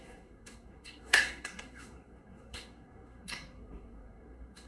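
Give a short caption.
Someone eating from a ceramic bowl with a metal spoon: scattered light clicks of the spoon against the bowl.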